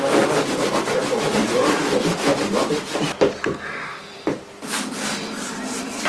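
Rubbing strokes over the surface of a primed wooden painting panel, quick and uneven, first firm, then quieter; about four and a half seconds in they turn lighter and hissier.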